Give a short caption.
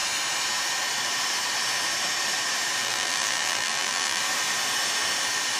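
Heat gun blowing steadily, heating an aluminium chainsaw crankcase so the tight bearing bore expands to take the crankshaft bearing.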